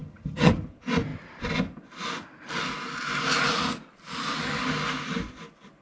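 Stihl chainsaw bar with plywood spacer guides being worked back and forth in the slot of a plywood jig, wood rubbing and scraping on wood: about six short scrapes and knocks roughly half a second apart, then two longer rubbing strokes. The guides are being test-fitted in the jig.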